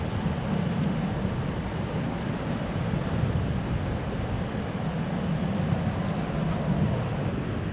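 Steady rush of airflow against the microphone of a paraglider in flight, a constant wind noise without a break.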